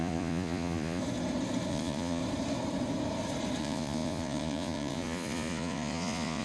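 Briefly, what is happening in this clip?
Claas Jaguar 970 forage harvester running under load, chopping corn and blowing the chopped silage out of its spout: a loud, steady machine drone. Its tone shifts at a few points where the shot changes.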